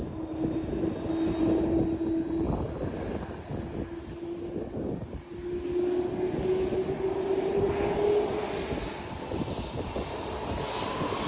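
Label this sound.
airplane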